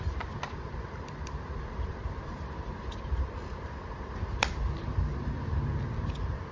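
OnePlus Nord Buds plastic charging case being handled, with low rubbing and faint clicks, and one sharp click about four and a half seconds in as the magnetic lid snaps shut.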